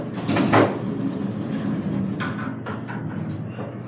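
Fujitec traction elevator's car doors sliding, over a steady low hum in the cab.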